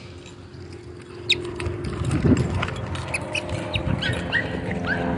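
Dogs playing rough, giving a run of short high whines that each drop in pitch and come faster over the last few seconds, with a couple of thumps before them.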